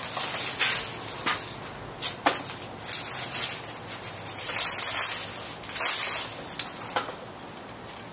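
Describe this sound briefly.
1986 Hunter Original ceiling fan's oil-bath stack motor running with a low steady hum, while the blades spin at speed. Over it come irregular short rustling bursts and clicks.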